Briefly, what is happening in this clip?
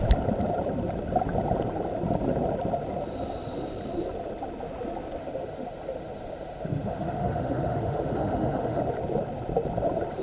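Scuba diver's exhaled bubbles from the regulator, heard underwater.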